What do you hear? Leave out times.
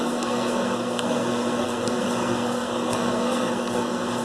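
Steady electrical hum with one constant low tone, unchanging.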